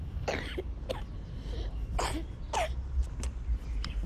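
Four short, breathy cough-like bursts from a person, in two pairs, over a steady low rumble.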